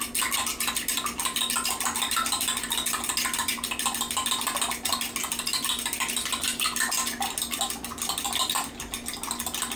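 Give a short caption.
Fork beating eggs and milk in a small glass bowl.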